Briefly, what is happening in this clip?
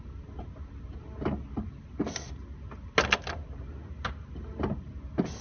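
Workshop sounds: scattered sharp clicks and knocks over a steady low hum.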